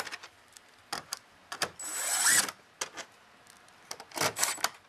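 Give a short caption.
Cordless drill driving self-tapping screws into a metal rail bar in short bursts, with clicks and clatter of small screws and parts being handled between them.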